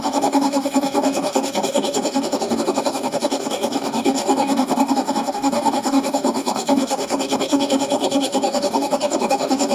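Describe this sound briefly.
Oil whetstone on a guided knife sharpener rubbing back and forth along a steel kitchen-knife edge: a continuous rasp that swells and eases with the strokes.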